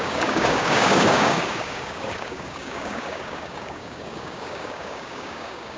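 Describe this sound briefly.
Ocean surf washing: a hiss of waves that swells and ebbs several times.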